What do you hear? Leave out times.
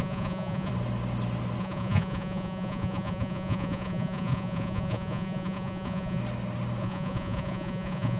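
Electric fan running with a steady low hum.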